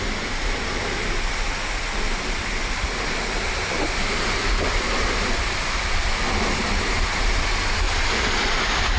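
Steady rushing of a waterfall of about 20 m drop, heard as an even wash of water noise with a low rumble underneath.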